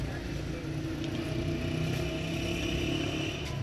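Motor engines running steadily in street traffic, a low hum, with a higher tone joining from about a second in until near the end.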